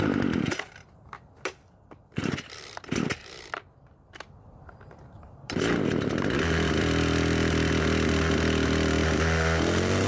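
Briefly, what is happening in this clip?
Poulan two-stroke gas chainsaw being pull-started.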